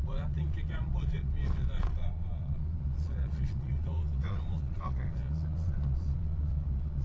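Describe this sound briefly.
Steady low rumble of road and drivetrain noise inside the cabin of a Honda Grace hybrid cruising at highway speed, with low voices a few times.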